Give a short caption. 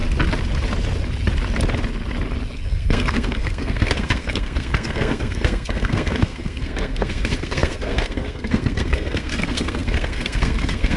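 Enduro mountain bike descending a rough, slick, muddy downhill trail: tyres sliding and rolling over mud, roots and rocks, with the bike rattling and clattering over the bumps and wind rumbling on the camera microphone.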